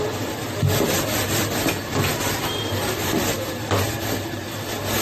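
Wooden rolling pin rolling over a thick sheet of biscuit dough on a round board: a low rubbing with a few short knocks.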